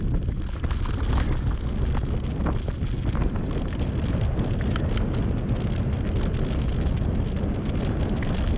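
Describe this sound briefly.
Wind buffeting the microphone of a handlebar-mounted action camera on a bicycle riding fast over a rough dirt track, with scattered clicks and rattles from the bike and tyres on the uneven ground.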